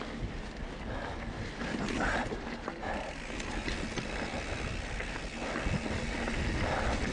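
Mountain bike being ridden along a dirt trail: a steady low rumble of tyres on the ground, with scattered clicks and rattles from the bike.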